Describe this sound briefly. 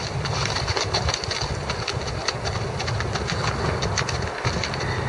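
Hoofbeats of a ridden horse moving at a steady gait over frozen ground.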